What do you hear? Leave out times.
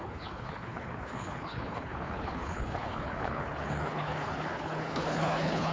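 Outdoor street traffic.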